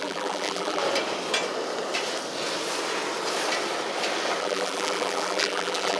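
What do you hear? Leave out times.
Steady hiss of food sizzling on a flat steel griddle under a blowtorch flame, with sharp metallic clanks of a spatula and tongs striking the griddle now and then.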